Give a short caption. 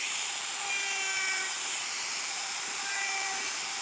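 DongCheng plunge router running and cutting into a wooden panel: a steady high-pitched motor whine over a hiss of cutting.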